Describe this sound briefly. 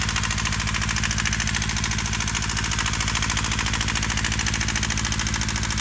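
Boat's inboard engine idling, heard loud and close through the open engine compartment: a steady, even, rapid pulsing.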